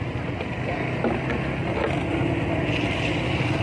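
Steady low outdoor rumble, with three sharp plastic crackles between about one and two seconds in, the last the loudest, as macaques handle a plastic water bottle and bag.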